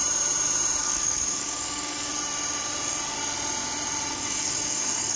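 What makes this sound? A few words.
grinder motor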